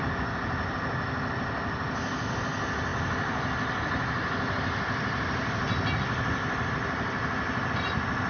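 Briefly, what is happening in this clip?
Track-laying machine running steadily, its engine and gear making a constant drone.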